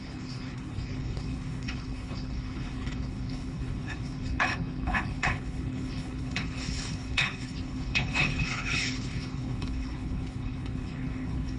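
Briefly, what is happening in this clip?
Chips Ahoy cookies deep-frying in a pan of hot oil, sizzling, while metal tongs clink and scrape against the pan.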